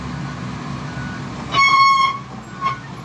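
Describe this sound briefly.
Kobelco SK75 mini excavator's diesel engine running steadily while the machine works, with a horn sounding over it.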